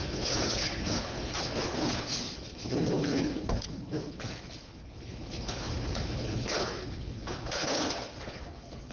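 Skateboard wheels rolling on a concrete floor, with several sharp knocks of the board hitting the floor, the loudest about three and a half seconds in.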